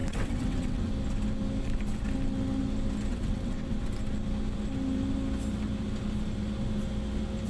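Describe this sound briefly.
Mini excavator's diesel engine running with the steady whine of its hydraulics, heard from the operator's seat as the boom and bucket dig; the whine shifts in pitch as the load changes.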